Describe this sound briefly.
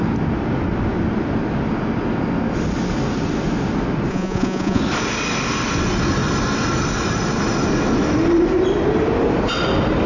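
R46 subway train pulling out of an underground station.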